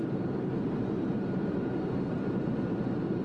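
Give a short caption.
Steady cabin noise inside a Boeing 747-400 in flight, from the airflow over the fuselage and its four GE CF6-80C2 engines: a deep, even rumble.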